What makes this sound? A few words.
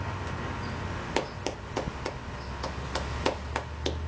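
hand claps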